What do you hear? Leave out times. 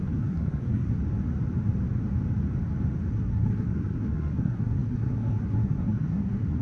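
Jet airliner cabin noise in flight: a steady low rumble of engines and airflow heard from a window seat.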